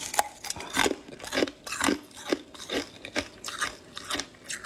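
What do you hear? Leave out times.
Hard, clear ice crackling and crunching close up in a quick, uneven run of sharp cracks, with ice rubbing and scraping against the fingers.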